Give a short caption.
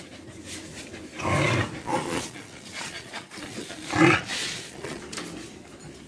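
Dogs panting.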